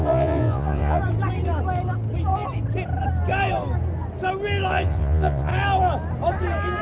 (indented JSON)
{
  "title": "Oxford Circus Underground Station, Oxford St, Soho, London, UK - Extinction Rebellion: end of poem declaimed by the green man",
  "date": "2019-04-12 18:57:00",
  "description": "Lots of colourful people and performances took place as the extinction rebels block off Oxford Circus for their climate justice fashion show.",
  "latitude": "51.52",
  "longitude": "-0.14",
  "altitude": "28",
  "timezone": "Europe/London"
}